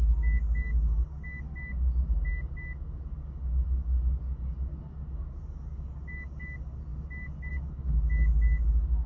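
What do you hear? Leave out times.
Low, pulsing rumble in the cabin of a car idling at a stop. Four groups of short, high double beeps come at intervals, each group five or six pairs long.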